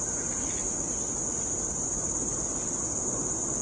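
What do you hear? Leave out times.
Steady, shrill insect chorus of the tropical forest: two unbroken high-pitched bands of chirring that hold an even level throughout.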